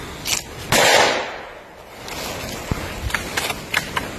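A single scoped rifle shot about a second in, its report echoing briefly through the surrounding woods, followed later by a few light clicks.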